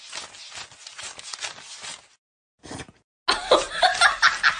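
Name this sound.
banknotes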